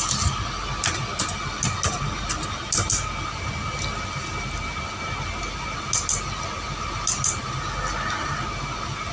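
Light, sharp clicks, about a dozen, several coming in quick pairs, over a steady faint high whine and a low hum.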